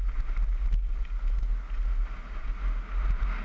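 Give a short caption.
Wind buffeting a helmet-mounted camera's microphone as a downhill mountain bike descends a rough dirt trail, a steady low rumble with scattered rattles and knocks from the bike and camera over the bumps, a couple of sharper clicks among them.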